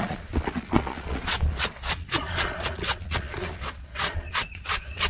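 Rhythmic scraping strokes of a tool worked over a Clydesdale's hoof during a trim, about three strokes a second, starting about one and a half seconds in.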